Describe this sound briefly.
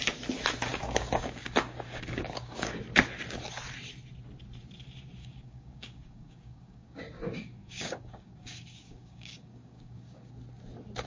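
Paper sheets and a thin plastic wrapper rustling and crinkling as they are handled on a wooden table.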